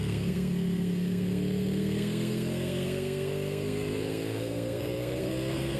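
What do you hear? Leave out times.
Ducati 1199 Panigale S's Superquadro V-twin under hard acceleration on a race track, heard from onboard over wind rush. The engine note climbs in a long pull with a brief dip at a gear change, holds.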